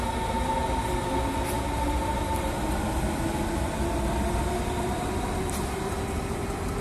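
A Berlin S-Bahn electric train runs at the platform with a steady rumble and a motor whine of several tones, one of them rising slightly. The sound drops off sharply near the end.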